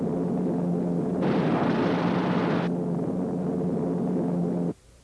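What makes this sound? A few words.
fighter plane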